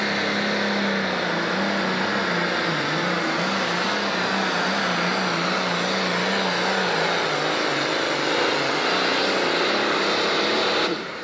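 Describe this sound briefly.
Modified John Deere 4955 pro stock pulling tractor's turbocharged diesel engine at full throttle, hauling the weight sled, with a high whine held steady over a wavering engine note.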